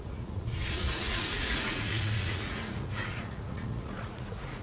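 Chalk scraping along the rusty steel side of a loader bucket, a scratchy hiss lasting about two seconds, with a few faint ticks after it and a steady low hum underneath.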